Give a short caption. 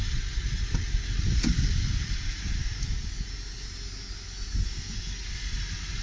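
A 1999 Ford Super Duty box truck's 7.3L PowerStroke turbo-diesel V8 idling steadily, with a deep rumble.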